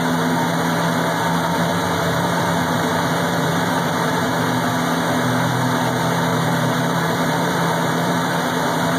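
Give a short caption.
Steady faint hum with an even hiss, with no distinct events.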